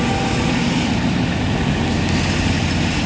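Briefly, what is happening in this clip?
Heavy Volvo truck's diesel engine running steadily as it crawls past with an oversized load.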